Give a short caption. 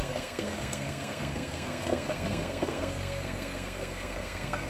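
Electric hand mixer running steadily as its wire beaters whip softened butter in a glass bowl, with a few sharp clinks of the beaters against the glass.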